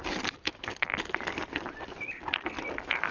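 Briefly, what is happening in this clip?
Close handling noise of rocks and a plastic bag.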